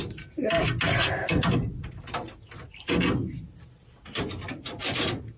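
Irregular metallic clicks and knocks from a Massey Ferguson 860 combine's sieve being adjusted by hand: the adjuster is slid and the louvres are set until a drill bit fits snug in the opening.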